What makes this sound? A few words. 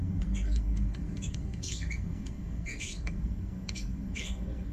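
button clicks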